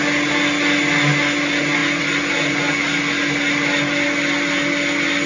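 Electric mixer grinder running at a steady full speed, puréeing raw chicken liver with water. The motor is switched off right at the end and begins to wind down.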